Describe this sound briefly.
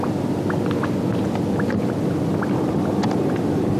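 Steady low hum from the bass boat's equipment.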